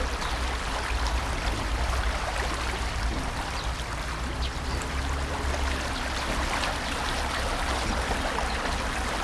Strzelecka, Gorzów Wielkopolski, Polska - Park of roses.
Kłodawka river in the so-called park of roses.